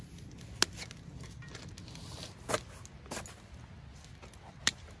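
Wood fire in a campfire pit crackling, with about six sharp pops spaced irregularly over a low steady rumble.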